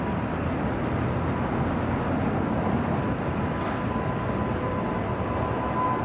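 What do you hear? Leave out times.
Jet roar of a Boeing 777's two turbofan engines at takeoff power, steady through the takeoff roll and climb-out.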